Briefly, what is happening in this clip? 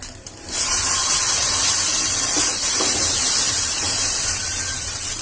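Wheat-flour batter and oil sizzling on a hot dosa tawa as battered susiyam balls cook.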